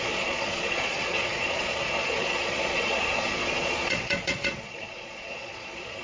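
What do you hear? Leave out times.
Green beans bubbling and sizzling in a nonstick pan on high heat as the last of their cooking water boils off.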